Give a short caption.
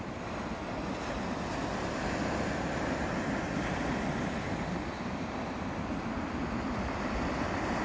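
Small waves breaking and washing up a round-pebble (mongdol) beach.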